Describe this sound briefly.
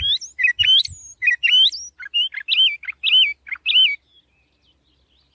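A songbird singing.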